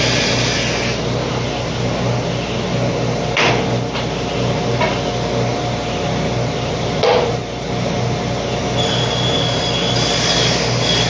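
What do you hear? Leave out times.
Steady hum of running workshop machinery, with a few sharp knocks of wooden boards being set down and shifted on the steel table.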